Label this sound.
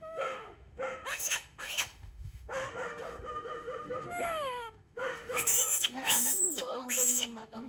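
monkey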